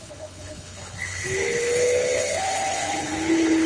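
Steam whistle of the C11 class steam locomotive C11 325 blowing one long blast, starting about one and a half seconds in over a rush of hissing steam. Its pitch shifts and then settles on a lower held note near the end.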